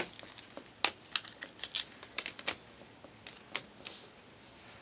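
A stack of glossy Panini Mosaic trading cards being thumbed through by hand: irregular light snaps and slides as each card is pushed off the stack, bunched in the first few seconds and thinning out near the end.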